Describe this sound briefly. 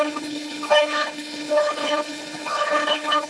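CNC router spindle running with a steady high whine while its carving bit cuts a relief into wood.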